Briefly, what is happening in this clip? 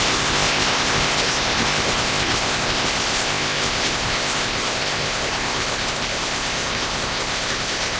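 Steady static hiss, an even noise with no tones or breaks: the background noise of an old recording of a radio call-in programme.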